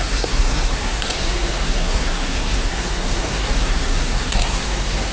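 Steady hiss of microphone background noise, with a few faint short clicks from a computer mouse, one about a second in and one near the end.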